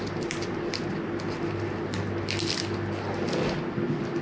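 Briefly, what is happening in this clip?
Small clear plastic bag on an action figure's hand crinkling and crackling as it is picked and pulled off, in a few faint scattered bursts over a steady low hum.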